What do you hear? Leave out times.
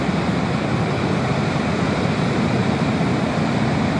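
Heavy ocean surf: large waves breaking and foaming wash sweeping up the sand, a steady rush that swells and eases gently.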